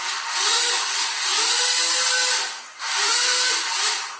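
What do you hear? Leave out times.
Small electric gear motors of a DIY RC car whirring in about ten stop-start bursts as the drive is switched on and off.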